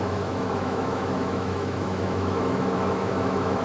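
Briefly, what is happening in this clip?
A steady engine drone, even and unchanging, over a faint wash of noise.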